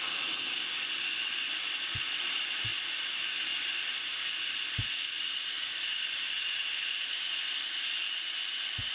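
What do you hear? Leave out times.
Hydrogen peroxide rocket belt (jetpack) firing.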